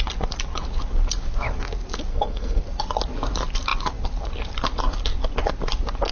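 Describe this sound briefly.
A person biting and chewing crunchy food.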